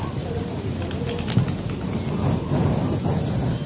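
Outdoor bird call: a single short, high chirp about three and a half seconds in. Under it runs a low, steady rustling with a few faint clicks.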